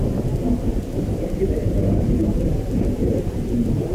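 Muffled low rumble from a phone microphone being handled and moved, with indistinct murmur of voices in a large hall underneath.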